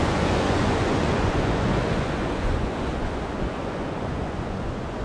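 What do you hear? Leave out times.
Ocean surf washing against the shore, swelling and easing as waves come in, with wind buffeting the microphone.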